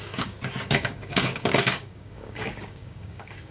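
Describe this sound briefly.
Craft tools and paper being handled on a tabletop.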